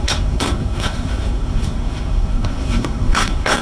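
A deck of tarot-style oracle cards being shuffled by hand: soft, sharp card slaps, three in the first second, then a quiet gap, then three more near the end.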